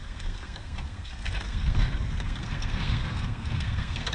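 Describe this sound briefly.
Wind buffeting the camera microphone and water rushing and splashing along the hull of a Laser dinghy sailing in a 15–20 knot wind, heard as a steady rumbling hiss.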